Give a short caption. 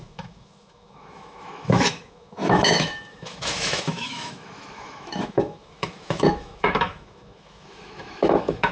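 A kitchen knife finely chopping red onion on a chopping board: fast runs of quick knife strikes with short pauses between, and a few louder, more spaced knocks in the later part.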